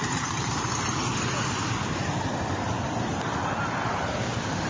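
Steady rumble of a moving vehicle with traffic noise, and faint voices underneath.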